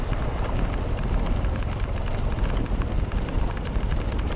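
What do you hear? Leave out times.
BMW R1200GS boxer-twin engine running steadily under way on a dirt road, with wind noise on the microphone.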